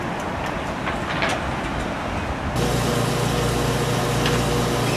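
Street traffic ambience with a few light clicks, then about three seconds in it cuts abruptly to a steady low hum.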